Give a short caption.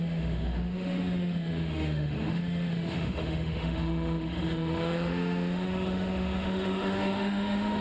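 SEAT León Supercopa race car's turbocharged four-cylinder engine, heard from inside the cabin. It starts at low revs, rising and falling as the car pulls away.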